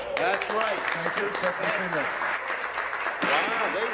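Legislators applauding in a debating chamber, with several voices calling out over the clapping.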